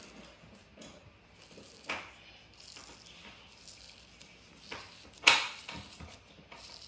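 Non-stretch porous cloth tape being pulled off the roll and wrapped around a foam backer-rod post, with soft rustling handling and a few short rasps of tape peeling off the roll, the loudest about five seconds in.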